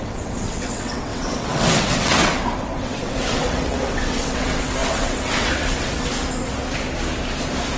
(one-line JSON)
{"title": "Cra., Medellín, Antioquia, Colombia - Baños posgrado, Universidad de Medellín", "date": "2021-09-23 13:20:00", "description": "Descripción\nSonido tónico: Baños bloque 12\nSeñal sonora: Llaves de agua, maquina de papel\nGrabado por Santiago Londoño Y Felipe San Martín", "latitude": "6.23", "longitude": "-75.61", "altitude": "1576", "timezone": "America/Bogota"}